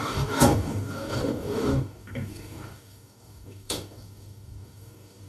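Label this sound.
frying pan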